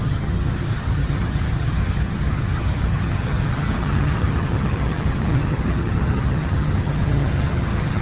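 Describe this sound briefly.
Road traffic passing on a wet, slushy road.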